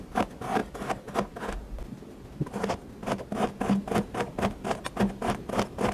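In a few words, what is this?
kinetic sand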